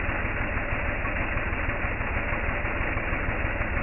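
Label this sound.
chainsaw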